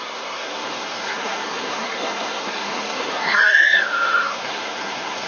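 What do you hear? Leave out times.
Creek water rushing steadily over boulders in small cascades.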